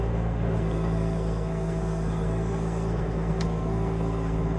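Kubota diesel engine of a KYMRON XH26 mini excavator running at a steady speed while the machine works. A faint higher whine joins in about a second in and fades out partway through.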